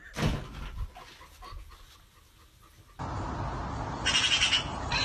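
Domestic cat chattering: two quick bursts of rapid, rattling magpie-like calls over a steady background hiss.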